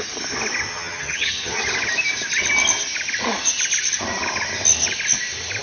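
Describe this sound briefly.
A dog growling as it tugs at and bites a cardboard beer carton.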